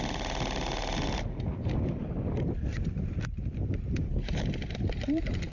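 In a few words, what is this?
airsoft gun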